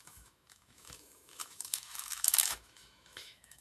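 Card and paper rustling and scraping as glitter-edged card tags are slid out of a paper pocket, with small clicks; faint at first, loudest around the middle.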